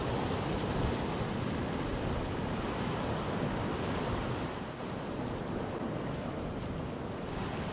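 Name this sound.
ocean waves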